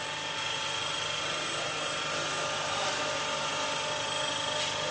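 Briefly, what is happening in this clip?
Three-phase induction motor and its coupled alternator, fed from a variable frequency drive, running steadily at about 1,500 rpm: an even whirring with several steady high-pitched whining tones.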